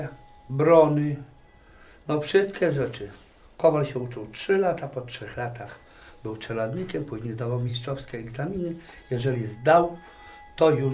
Wdzydzki Park Krajobrazowy, Kościerzyna, Polska - Wyrabianie podków
Dźwięk nagrany w Muzeum Kaszubskim Parku Etnograficznym w ramach projektu : "Dźwiękohistorie. Badania nad pamięcią dźwiękową Kaszubów".
Wdzydze Kiszewskie, Poland, 14 June 2014